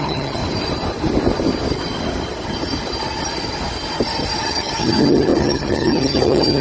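Vintage railway passenger carriages rolling slowly past, a steady rumble of wheels on the rails with a thin high wheel squeal. A few louder knocks come about five and a half and six and a half seconds in.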